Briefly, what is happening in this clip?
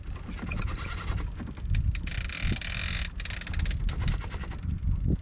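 Sailboat's inboard engine running slowly at low revs, a steady low rumble, with wind on the microphone.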